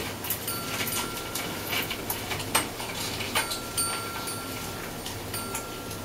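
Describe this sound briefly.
Congo African grey parrot making faint, irregular clicking sounds with its beak and tongue.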